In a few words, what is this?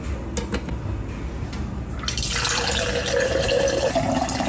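water pouring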